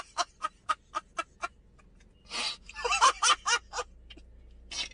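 A man laughing hard: a quick run of short staccato laughs, about five a second, then a louder, higher, wavering stretch of laughter a few seconds in, and a few more short laughs near the end.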